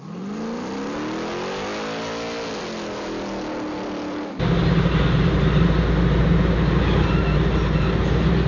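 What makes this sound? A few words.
truck engine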